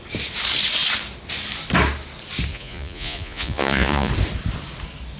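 A few dull knocks and rustles, the loudest thump about one and a half seconds in and another cluster about three and a half seconds in.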